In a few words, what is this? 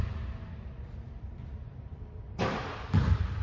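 basketball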